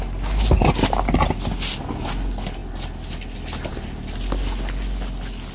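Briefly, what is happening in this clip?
Footsteps and a Jeep Wrangler's 33-inch all-terrain tires crunching and crackling over dry leaves and loose rocks, above a steady low rumble.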